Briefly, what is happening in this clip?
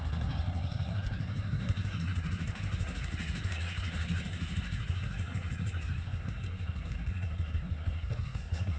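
A man's vocal imitation of a train, amplified through a microphone and PA loudspeakers: a steady, fast, rhythmic chugging that opens with a brief hiss.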